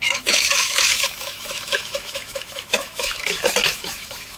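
Wire whisk beating eggs and sugar in a stainless steel bowl: a quick, regular ticking of the wires against the bowl, with a light scraping.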